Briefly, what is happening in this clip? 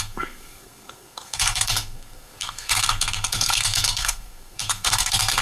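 Typing on a computer keyboard.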